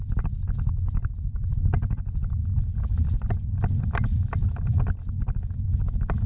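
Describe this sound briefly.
Vehicle driving a rough dirt road, heard inside the cabin: a steady low rumble of engine and tyres with frequent irregular knocks and rattles from the bumpy surface.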